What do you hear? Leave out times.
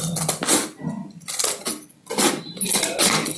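Scissors snipping through folded chart paper: a string of short, irregularly spaced metallic snips.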